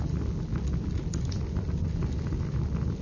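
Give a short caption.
Fire crackling: a steady low rumble with scattered sharp pops.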